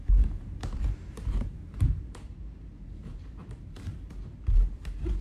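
Bare feet stepping on a wooden plank floor: a few irregular soft thumps and taps. The strongest come just after the start and again about a second before the end.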